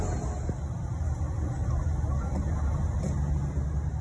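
Low, steady vehicle rumble, with a faint steady hum joining about three seconds in.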